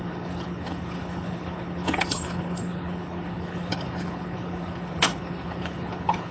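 A steady low mechanical hum, with a few sharp metallic clicks and clinks of handled tools and a brief high-pitched chirp a little over two seconds in.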